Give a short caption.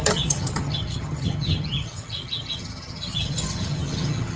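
Small birds chirping in the background, with a few sharp clicks and rustles as metal trellis rods are handled and pulled from a cardboard box.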